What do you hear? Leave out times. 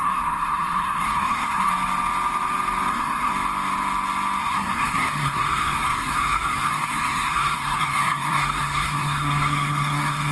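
Sports racer's engine heard from onboard at track speed.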